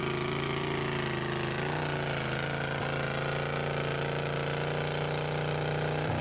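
Cub Cadet garden tractor engine running hard under load while dragging a pulling sled, a steady engine note with a fast pulsing rattle. The pitch dips briefly about two seconds in, and near the end the note drops off abruptly as the pull comes to a stop.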